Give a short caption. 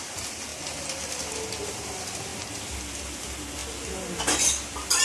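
Dry instant noodle cakes breaking up and pattering into an aluminium pot, with plastic noodle packets crinkling as they are emptied.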